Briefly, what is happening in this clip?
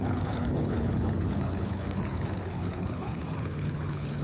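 An engine running with a steady drone.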